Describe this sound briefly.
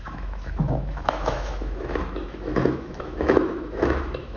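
Ice being bitten and chewed.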